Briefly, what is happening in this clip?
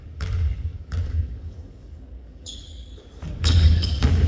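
Basketball bouncing on a hardwood gym floor.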